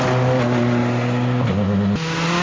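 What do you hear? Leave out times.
Rally cars driven flat out on a stage, in several passes one after another. The engine note climbs through each gear, falls sharply at each upshift, and drops again when they brake for corners.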